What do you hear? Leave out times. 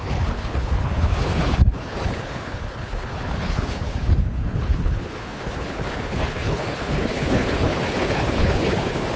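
Wind buffeting the microphone over the rush and hiss of choppy waves breaking along the hull of a sailing yacht moving fast under sail.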